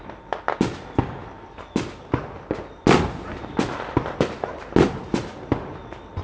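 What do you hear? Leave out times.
Fireworks and firecrackers going off at varying distances: irregular sharp bangs, each trailing off in a short echo.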